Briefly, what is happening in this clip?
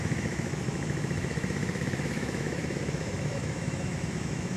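Small engine idling steadily off-screen, an even low rumble with no change in speed.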